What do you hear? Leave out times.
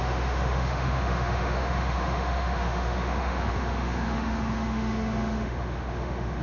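Case IH 8930 tractor's six-cylinder diesel running as the tractor drives across the lot.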